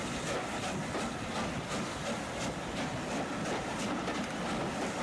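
Steam locomotive hauling coaches slowly past, its open cylinder drain cocks loudly hissing steam, over a steady run of repeated beats from the engine and wheels.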